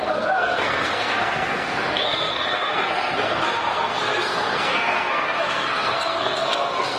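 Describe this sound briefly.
Basketball game sounds in a large, echoing gym: a ball dribbling on the hardwood court amid a steady background of players' and spectators' voices.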